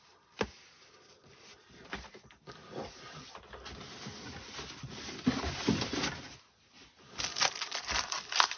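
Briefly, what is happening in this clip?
Clear cellophane wrapper of a 1990 Topps cello pack of baseball cards crinkling and tearing as it is pulled open by hand.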